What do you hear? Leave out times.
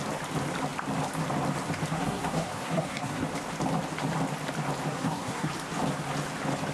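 Heavy typhoon rain pouring onto a flooded yard, with water splashing and running across the ground in a steady, dense rush.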